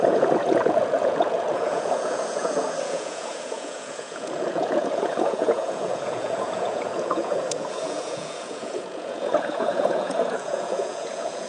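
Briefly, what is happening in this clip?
Scuba regulator breathing underwater.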